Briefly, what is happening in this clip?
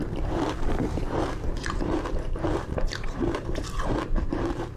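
Crushed ice dusted with matcha powder being bitten and chewed, a dense, continuous run of close-miked crunches.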